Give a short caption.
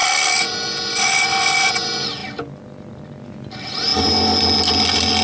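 Gouge cutting a maple bowl blank spinning on a Powermatic wood lathe: one long continuous cut.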